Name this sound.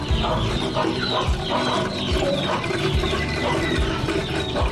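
chickens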